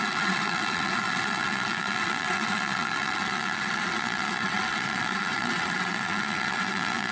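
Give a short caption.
A small engine idling steadily close by.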